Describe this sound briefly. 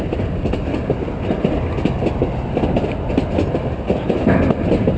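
Garden-scale model train rolling along its track, heard from on board: a steady rumble of wheels on the rails, with a few sharper clicks as it passes rail joints.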